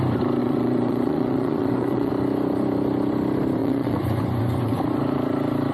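A motorbike engine running steadily under way. Its pitch steps down less than half a second in and shifts again about four seconds in.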